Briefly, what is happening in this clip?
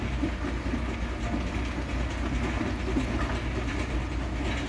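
Steady, loud noise of a Volvo EC380DL excavator's diesel engine and hydraulics working alongside a tracked mobile rock crusher, with a continuous rattle and clatter of rock through the crusher and now and then a sharper knock as rock tips from the bucket into the hopper.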